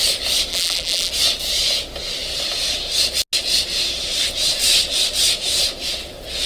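Felt whiteboard eraser wiping marker off a whiteboard in quick, repeated back-and-forth strokes, a few each second.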